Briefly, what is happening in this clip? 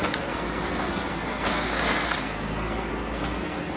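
JCB backhoe loader's diesel engine running steadily while the backhoe digs in a rocky stream bed, with a few sharp knocks of the bucket against stone.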